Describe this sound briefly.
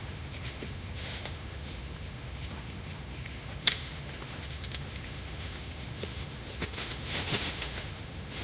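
Footsteps crunching and rustling through dry fallen leaves.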